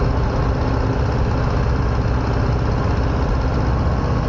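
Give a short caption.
2021 Harley-Davidson Sport Glide's Milwaukee-Eight 107 V-twin engine running steadily under way, with road noise.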